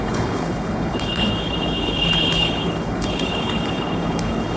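Steady low background hum and noise with a few sharp clicks. A high-pitched whine comes in about half a second in and runs on with a short break.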